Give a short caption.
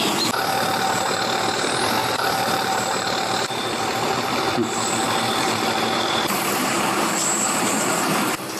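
Pickup truck engine running steadily as it tows a pontoon boat on its trailer up a boat ramp out of the water.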